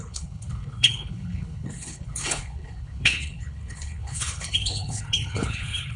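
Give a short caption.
Caged finches giving short, quick chirps, scattered through the stretch, with several sharp clicks among them and a steady low rumble underneath.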